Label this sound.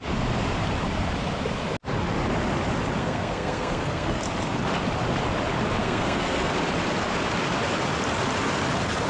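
stream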